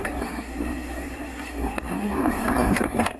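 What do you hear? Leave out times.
Water rushing and splashing past a Laser Vago dinghy's hull as it sails fast in a strong gust.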